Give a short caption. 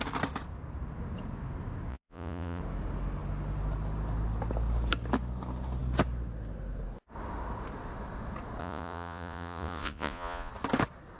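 Skateboard wheels rolling on concrete with the trucks grinding along a ledge in a frontside 5-0 and a nose grind, with sharp clacks of the board popping and landing. The sound comes in three short takes that each cut off suddenly.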